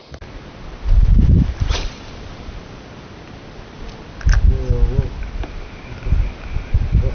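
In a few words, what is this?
wind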